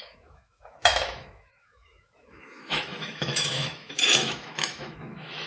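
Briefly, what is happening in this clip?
Handling noise as a metal pinning tray is brought onto a wooden tabletop: a sharp knock.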